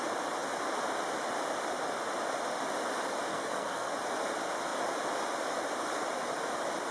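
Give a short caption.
Chenuis Falls pouring close by: a steady, unbroken rush of falling and splashing water.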